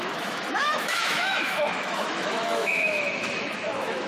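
Ice hockey spectators shouting in the rink, with a sharp crack about a second in and a short blast of a referee's whistle near the end.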